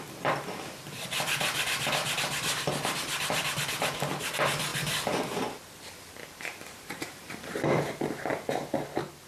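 Leather strap edge being burnished: quick, even back-and-forth rubbing for about four seconds. About seven and a half seconds in comes a sharp knock, followed by a few lighter taps.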